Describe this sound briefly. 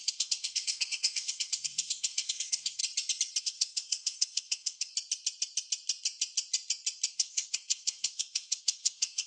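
Lovebird ngekek in the 'konslet' style.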